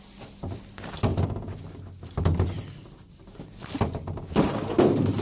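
Irregular crunching and rustling noises with scattered clicks, loudest in a cluster near the end, from moving about and handling things.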